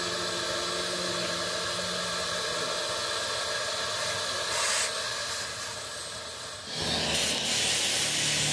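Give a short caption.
Shop-Vac shop vacuum running, its hose nozzle sucking dog hair and dirt out of a car's cargo-area carpet and seals.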